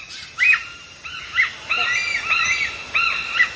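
Several birds calling together: many short, high, arched chirps overlapping in a continuous chatter.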